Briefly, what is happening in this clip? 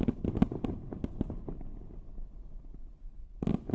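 Daytime fireworks salute.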